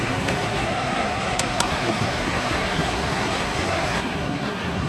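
Steady road and engine noise heard from inside a moving car, with a thin steady tone over it. A little over four seconds in, the sound changes abruptly to a duller, lower hum.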